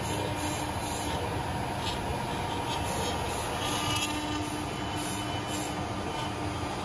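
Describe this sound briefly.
Four-axis CNC wood lathe running and cutting wood: the turning cutters and the engraving spindle working the spinning wooden blanks give a steady machine drone with cutting noise.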